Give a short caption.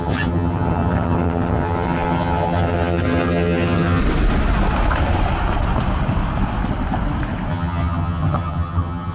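A vehicle driving past on the street.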